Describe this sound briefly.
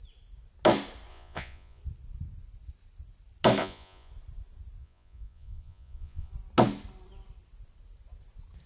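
Heavy hand-tool blows on a wooden post and log beam.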